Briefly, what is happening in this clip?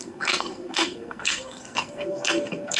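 Close-up mouth sounds of a man chewing soft mutton curry, rice and potato.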